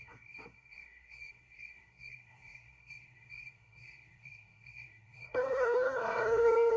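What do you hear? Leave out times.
Wolves howling.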